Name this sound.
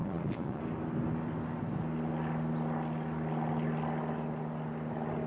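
engine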